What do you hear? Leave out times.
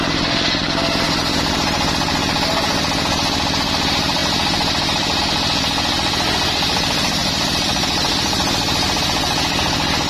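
Homemade circular-saw sawmill, its blade belt-driven by a single-cylinder stationary diesel engine, running steadily while ripping a coconut-wood log into planks.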